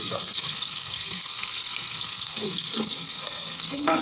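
Sliced onions sizzling in hot oil in a pan: a steady, dense crackle.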